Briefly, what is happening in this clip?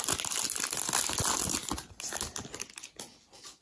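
Wrapper of a Panini Mosaic football card pack being torn open and crinkled by hand.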